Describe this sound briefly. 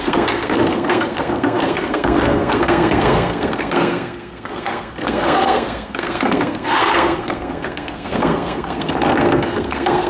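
Plastic scanner cover of an Epson XP-2100 printer being flexed and pressed into place by hand.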